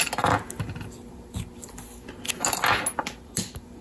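Small metal parts of a Shimano 600 rear derailleur clinking and rattling as the pivot spring and bolt are handled during disassembly: several short runs of clicks, the loudest about three seconds in.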